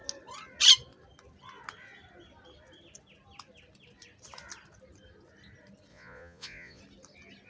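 House crows and common mynas calling while they feed: a loud sharp call about half a second in, a quick run of short chirps around three seconds, and scattered calls and clicks.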